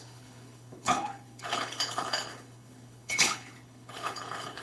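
Ice cubes dropped by hand into a stainless-steel cocktail shaker: a series of separate sharp clinks and rattles, about six over the few seconds, with a small cluster around two seconds in.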